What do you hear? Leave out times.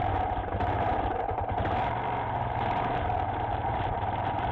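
Motorcycle engine running steadily while riding along a road.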